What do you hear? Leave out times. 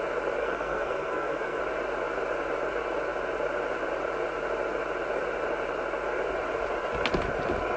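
Steady hiss of FM receiver noise from a Major 3000 CB radio's speaker, with a faint steady test tone under it from a signal generator feeding the receiver.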